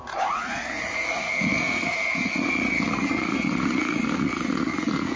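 Electric hand mixer whipping meringue: its motor whines up to speed just after the start, then runs steadily with the beaters churning the stiff meringue, its pitch climbing again at the very end.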